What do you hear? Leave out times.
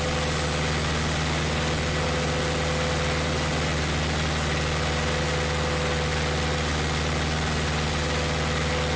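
Case IH 845 tractor's diesel engine running loud and steady at a constant speed, a low drone with no change in pitch.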